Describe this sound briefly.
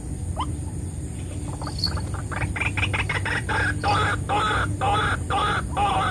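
White-breasted waterhen calling.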